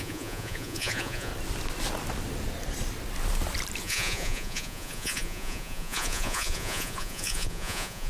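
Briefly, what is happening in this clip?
Wet, irregular splashes and squishing from a small trout in a rubber landing net as it is lifted from the water and handled to remove the hook.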